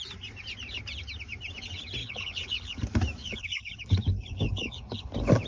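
A flock of young chickens peeping continuously: a dense stream of short, high-pitched cheeps that slide downward, overlapping several to a second. A few low thumps come in around the middle and again near the end.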